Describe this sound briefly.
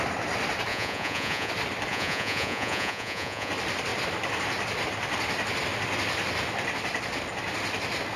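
A WAP-4 electric locomotive and its passenger coaches rush past at speed, the wheels clattering over the rail joints in a steady clickety-clack.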